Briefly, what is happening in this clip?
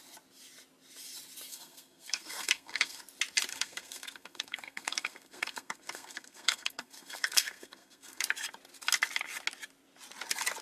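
Wooden stick stirring candy powder into liquid in a plastic tray, scraping against the plastic with a dense, scratchy sound, along with crinkling from the foil powder packet.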